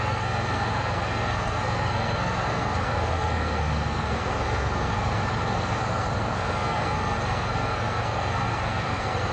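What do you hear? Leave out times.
John Deere 8430 tractor's six-cylinder diesel engine easing down as the tractor comes to a stop.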